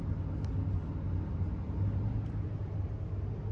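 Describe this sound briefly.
Inside the cab of a pickup truck cruising at highway speed: a steady engine drone and road rumble.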